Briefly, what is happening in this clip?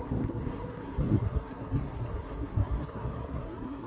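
Steady tyre-on-asphalt and wind noise from a bicycle ride, with a faint steady hum.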